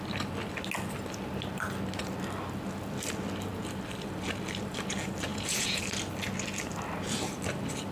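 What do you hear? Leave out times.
Close-miked eating: chewing mouthfuls of fried momo and chowmein noodles, with irregular sharp crunches and mouth clicks, over a faint steady low hum.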